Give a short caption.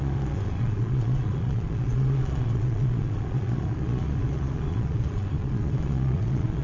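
Farm machinery's engine running steadily under way, a constant low drone that does not rise or fall in speed.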